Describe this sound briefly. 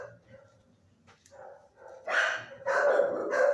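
Shelter dogs barking in a kennel block.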